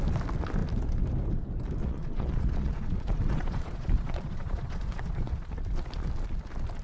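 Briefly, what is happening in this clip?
Electric mountain bike rolling over a rough, rocky trail: wind rumbling on the microphone and many irregular clicks and knocks from tyres on stones and the bike rattling.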